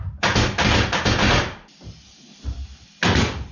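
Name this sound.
staple gun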